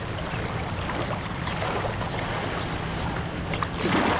六塊厝漁港, Tamsui Dist., New Taipei City - Small fishing pier
Sound of the waves, Small fishing pier
Zoom H2n MS+XY
New Taipei City, Tamsui District, 16 April 2016